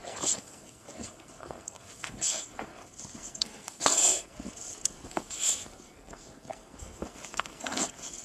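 English bulldog making excited noises while playing in deep snow, among irregular swishes and crunches of snow being kicked and trodden; the loudest bursts come about four seconds in and again near the end.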